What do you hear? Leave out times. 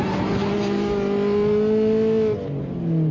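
Drift car's engine revving hard through a competition run.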